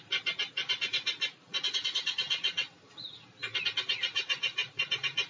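Caged songbird giving a fast, rattling chatter of short high notes, about eight or nine a second. It breaks off briefly about one and a half seconds in and again for most of a second just after three seconds.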